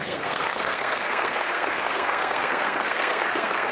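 Audience applauding: many hands clapping together, swelling quickly at the start and then holding steady.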